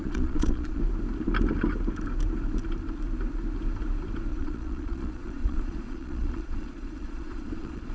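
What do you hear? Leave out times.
Subaru Baja driving along a gravel road, heard from its roof rack: a steady rumble of tyres on gravel and wind, with scattered sharp clicks and knocks.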